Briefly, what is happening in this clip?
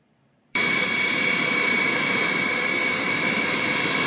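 Antonov An-124 turbofan jet engines, loud and close.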